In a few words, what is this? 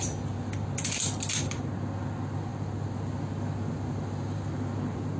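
air pistol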